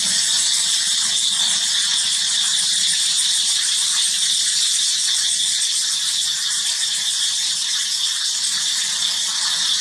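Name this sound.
insects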